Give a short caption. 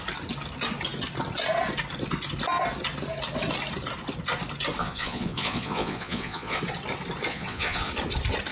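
Pit bulls lapping water from plastic tubs: a quick, continuous run of wet laps.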